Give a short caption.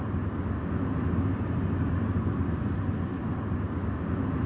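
Steady road and engine noise of a car driving, heard from inside the cabin: a low hum under a constant hiss of tyres and air.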